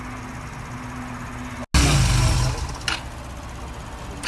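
Old motorcycle engine firing on carburettor cleaner sprayed into the carb. After a steady low hum, it bursts into loud running about one and a half seconds in, then settles to a lower, uneven idle with a few clicks.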